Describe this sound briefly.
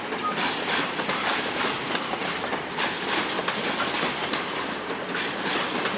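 Freight train of open-top wagons rolling past, steel wheels clattering on the track in a continuous rumble.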